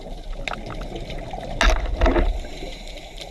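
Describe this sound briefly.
Scuba diver's regulator exhaust bubbles gurgling, heard underwater as a steady muffled rush of water noise.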